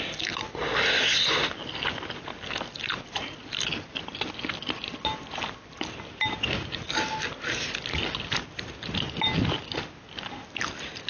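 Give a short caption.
Close-miked chewing and slurping of mie goreng fried noodles.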